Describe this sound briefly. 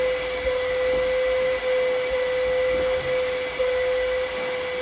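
Stainless-steel canister vacuum cleaner running with a steady motor whine as its hose is worked over a sofa.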